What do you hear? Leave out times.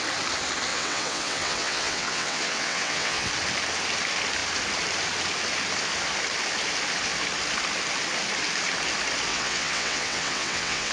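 A stream of rainwater pouring into a plastic basin full of water and splashing hard, over steady heavy rain. Loud and continuous.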